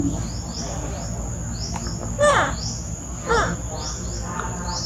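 Forest ambience: a steady high insect drone, short rising chirps repeating about every half second, and two falling calls about a second apart near the middle.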